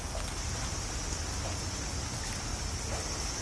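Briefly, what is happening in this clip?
Outdoor ambience: a steady high-pitched hiss with birds calling.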